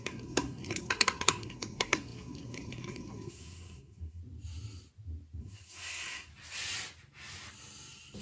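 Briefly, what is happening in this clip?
Ragdoll cat chewing dry kibble: a quick, irregular run of small crunches.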